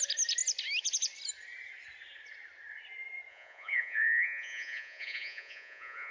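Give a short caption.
Garden birds chirping and singing in short trills and calls.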